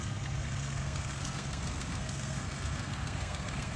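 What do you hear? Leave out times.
Engines of antique farm tractors running steadily as they drive past one after another, with a constant low hum.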